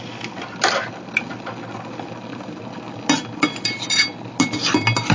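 Metal clinking and scraping of a mesh strainer knocking against a stainless steel pot as it is worked at the pot's mouth, where it will not fit. There are a couple of single clinks early, then a quick run of clinks in the second half.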